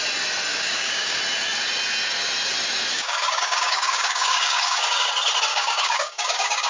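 Bosch plunge-cut circular saw on a guide rail cutting wooden profile boards, a steady whine. About three seconds in it gives way to a Japanese pull saw cutting the boards by hand in quick rasping strokes.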